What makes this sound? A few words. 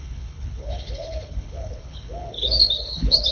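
dog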